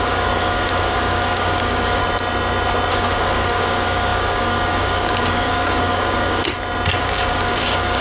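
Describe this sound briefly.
Trading-card pack being torn open and the cards handled.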